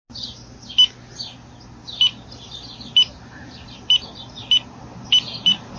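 Bike radar's car-approach alert beeping: single high beeps about once a second, coming faster and faster until they run at several a second near the end as a car closes in. The car's road noise rises underneath over the last couple of seconds.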